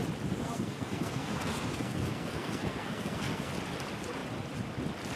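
Wind buffeting the microphone over the wash and splash of small waves, a steady rough rush with occasional faint slaps of water.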